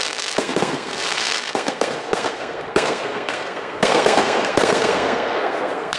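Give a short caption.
Aerial fireworks going off in a professional display.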